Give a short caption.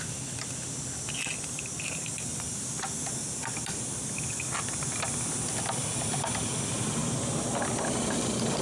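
Scattered light plastic clicks and clacks from a toy front-loader garbage truck and its small plastic carts and yellow Curotto-Can being handled, over a steady high hiss.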